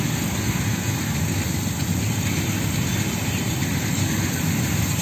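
Steady outdoor background noise: a low rumble with a faint hiss above it, unchanging throughout, with no distinct event.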